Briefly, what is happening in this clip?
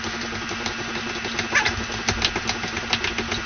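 A spoon stirring a thick taco dip in a plastic bowl: a run of quick clicks and squelches as it works through the mixture.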